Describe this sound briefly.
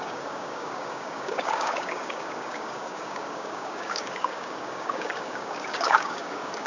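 Small sea waves washing steadily onto a sandy beach.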